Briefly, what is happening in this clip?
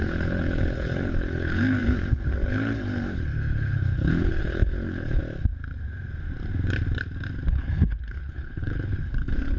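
Racing ATV's engine revving up and down as it is ridden hard.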